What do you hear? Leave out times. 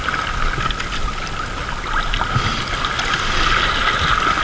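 A kayak paddled down a river: steady rush and splash of water around the hull and paddle blades.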